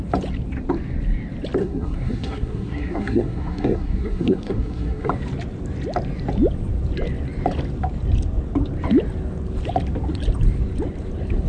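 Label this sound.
water lapping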